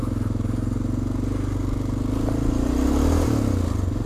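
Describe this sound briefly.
Single-cylinder four-stroke engine of a Honda Dominator NX650 motorcycle running under way on a rough dirt track, with a fast pulsing beat.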